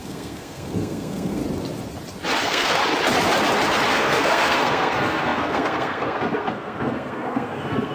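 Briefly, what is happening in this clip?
Thunderstorm: a low rumble of thunder.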